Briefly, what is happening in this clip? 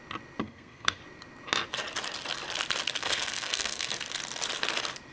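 Small plastic Lego Bionicle pieces clicking and tapping as they are handled and snapped together.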